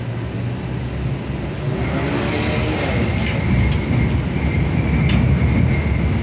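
LVS-86K tram running and accelerating from a stop, heard from inside the car: a deep rumble with a rising motor whine about one and a half seconds in, growing louder. A thin, steady high squeal joins from about one and a half seconds in, and a few sharp clicks follow as the wheels pass over track joints.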